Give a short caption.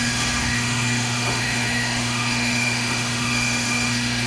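Electric motors of a motorized projection screen rolling up and motorized drapes opening.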